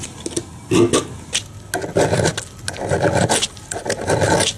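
Steel needle file rasping on the steel jaws of a pair of pliers, in a series of short back-and-forth strokes, the later strokes longer.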